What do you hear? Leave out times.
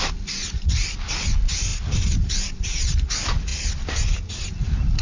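Aerosol can of Rust-Oleum camouflage spray paint hissing in rapid, evenly spaced spurts, with gusts of wind rumbling on the microphone.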